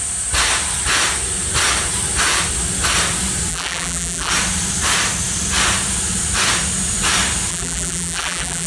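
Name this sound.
steam locomotive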